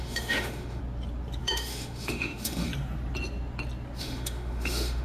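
Metal spoon clinking and scraping against a ceramic bowl as the last of the jajangmyeon sauce is scooped up: a few separate sharp clinks with a short ring, over a steady low hum.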